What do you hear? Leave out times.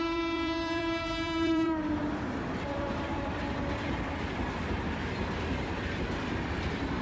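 Train horn sounding in two blasts.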